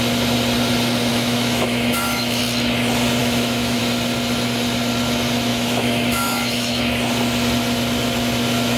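Table saw running and cutting wood, its blade set low to nibble away the waste of a mitered lap joint as the board is pushed across on a miter gauge; the cutting noise swells twice. The saw's hum cuts off near the end.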